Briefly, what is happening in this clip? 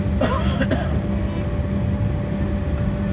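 Airliner cabin noise on the ground before takeoff: the jet engines' steady low rumble with a constant whine, not yet building up for the takeoff roll.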